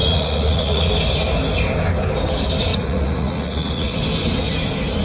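Birds chirping and insects trilling over a steady low background hum.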